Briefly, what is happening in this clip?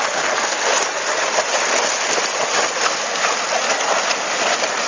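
Suzuki Samurai 4x4 working off-road: its engine revs with the pitch rising and falling under a general rumble and rattle of the vehicle.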